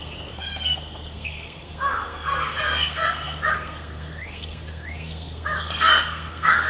Bolivar, USA - Countryside spring in Missouri, USA
A group of crow is singing in the wood, some birds and insect in the countryside, a road in the background sometimes. Sound recorded by a MS setup Schoeps CCM41+CCM8 Sound Devices 788T recorder with CL8 MS is encoded in STEREO Left-Right recorded in may 2013 in Missouri, close to Bolivar (and specially close to Walnut Grove), USA.